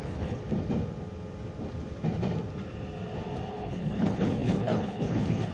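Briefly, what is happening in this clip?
Meitetsu 3150 series electric train running, heard from inside the car: a steady wheel-on-rail rumble with scattered clicks from the track and a motor whine.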